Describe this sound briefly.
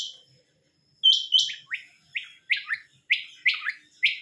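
Caged quails calling.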